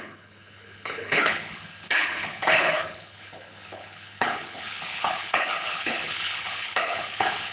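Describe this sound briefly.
Chopped tomato, onion, green chilli and garlic-ginger frying in oil in a non-stick kadai, sizzling while a steel ladle scrapes and stirs through it in short strokes.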